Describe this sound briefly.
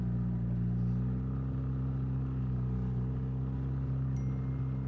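An engine running steadily, its hum shifting to a new pitch in steps several times.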